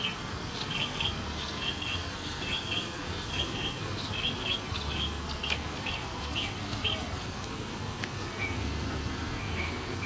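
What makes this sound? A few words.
crossing bell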